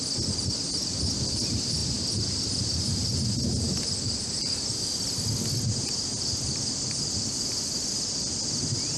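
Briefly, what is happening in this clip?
Steady, high, finely pulsing insect chorus of late-summer crickets and katydids.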